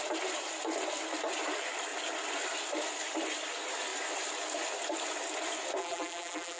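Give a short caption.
Pork pieces sizzling in thick oyster sauce in a nonstick frying pan as the sauce cooks down, stirred with a wooden spoon that knocks and scrapes against the pan.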